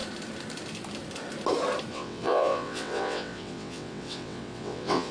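A spoon scraping thick, wet tomato-cream sauce out of a pan into a glass baking dish, the sauce dropping in with soft wet plops. Three sharp knocks against the cookware, the loudest about two and a half seconds in.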